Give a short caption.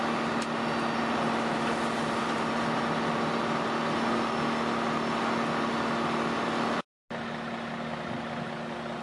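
Hydraulic breaker on a Case backhoe hammering asphalt pavement: a fast, continuous rattling pound over the machine's running diesel engine.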